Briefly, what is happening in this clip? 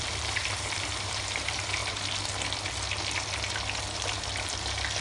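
Beef chapli kababs frying in hot oil in a pan: a steady, dense crackling sizzle while a spatula turns a kabab over.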